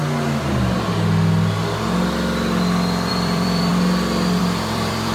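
Turbocharged 5.3 L LS V8 (L33) on an engine dyno, running steadily at low speed, with a faint high whine that rises slowly.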